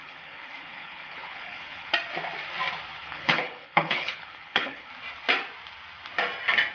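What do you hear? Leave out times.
Noodles sizzling in a frying pan while a steel spoon stirs and tosses them, with repeated sharp clinks and scrapes of the spoon against the pan.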